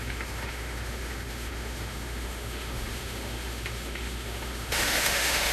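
Pork chops simmering in a pan of dark sauce, a steady sizzle and bubbling that turns suddenly louder about four and a half seconds in.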